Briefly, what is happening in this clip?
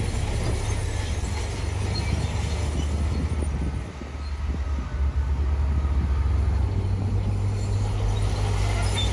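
Heavy dump truck diesel engines running with a deep, steady rumble while a raised bed tips out a load of soil and rock.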